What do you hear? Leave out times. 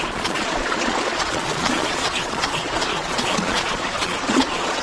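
Fast-flowing river water rushing around a wading angler's legs.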